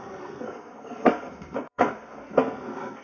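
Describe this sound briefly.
Sewer inspection camera's push cable being pulled back through the line by hand.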